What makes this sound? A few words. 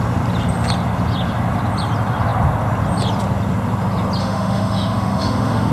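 engine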